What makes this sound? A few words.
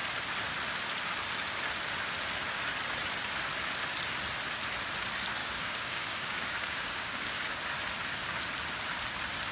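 rain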